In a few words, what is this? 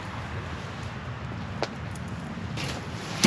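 rusty metal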